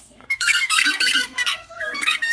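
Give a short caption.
A dog chewing a squeaky tennis ball.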